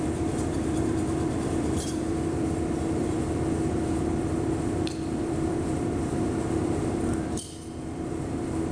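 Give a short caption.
Silicon bronze welding arc running steadily: a continuous hiss with a strong low hum.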